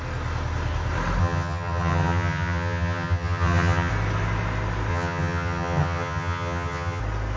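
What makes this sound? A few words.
bulldozer engine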